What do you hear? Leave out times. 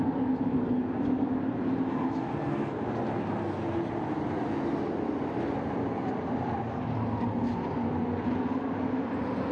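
A field of sport-class race trucks running laps on a short oval, their engines blending into a continuous loud drone whose pitch rises and falls as the trucks accelerate, lift and pass.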